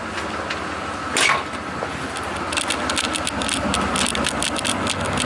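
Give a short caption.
Handling noise on the camera microphone and rustling of a nylon puffer jacket while walking.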